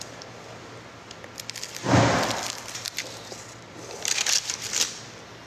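Eating noises from tacos in a paper wrapper: one loud crunch about one and a half seconds in, then a cluster of short crackles near the end.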